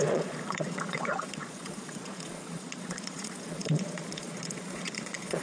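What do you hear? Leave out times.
Muffled underwater sound picked up by a submerged action camera.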